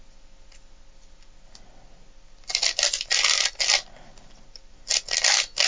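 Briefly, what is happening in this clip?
A 3x3 plastic speed cube being turned rapidly by hand during a solve: bursts of quick clicking and scraping from the layers.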